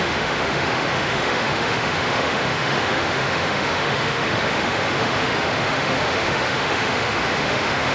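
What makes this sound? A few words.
waterfall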